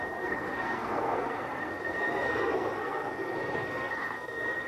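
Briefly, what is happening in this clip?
Jet noise from a Sukhoi Su-37 fighter's engines as it flies overhead, a steady rush that swells and fades as the jet manoeuvres.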